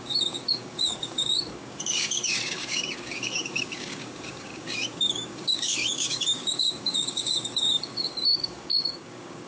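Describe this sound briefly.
A plastic Doraemon Happy Meal toy pushed back and forth over carpet by hand, its wheels and works giving runs of short high squeaks with a raspy scraping between them.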